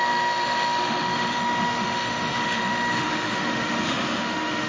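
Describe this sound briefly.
Case IH Steiger 420 tractor's FPT 12.9-litre diesel engine running under load while pulling a 16-row Kinze 3660 corn planter through the field, with a steady high whine over the machinery noise.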